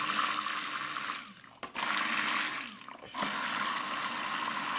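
Stick blender running at its lowest setting in liquid soap batter of oils, goat milk and lye. It runs in three bursts with short pauses between, blending the emulsion toward trace.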